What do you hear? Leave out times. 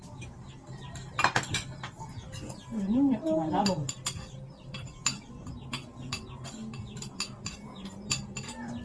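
Spoons and forks clinking and scraping on plates during a meal.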